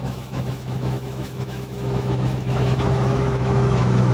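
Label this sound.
tractor engine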